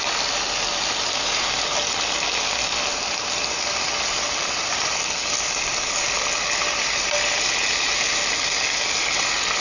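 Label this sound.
frying pan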